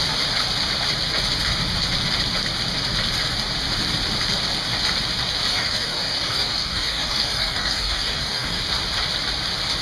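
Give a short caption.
Rain mixed with hail falling steadily on a lawn and concrete walkway, an even hiss.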